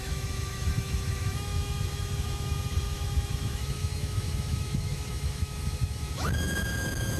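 iFlight XING X2207 2750KV brushless motor spinning a Gemfan 5040 propeller on a thrust stand: a steady whine at part throttle that steps up slightly twice. About six and a half seconds in it jumps sharply to a higher pitch at full throttle, the run that gives over 1.5 kg of thrust at about 38 A.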